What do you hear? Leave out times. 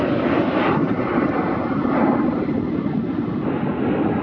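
Jet airliner engines on climb-out after takeoff, a steady noise.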